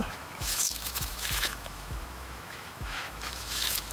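Knife slicing raw yellowtail on a cutting board, with a few faint taps of the blade on the board and soft rustling.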